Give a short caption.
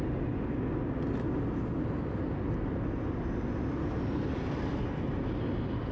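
Steady road and engine noise inside a moving car's cabin: a constant low rumble of tyres and engine at cruising speed on an open highway.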